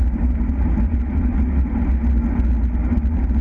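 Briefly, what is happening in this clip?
Wind rushing over the microphone of a camera on a racing bicycle at speed: a steady, loud low rumble.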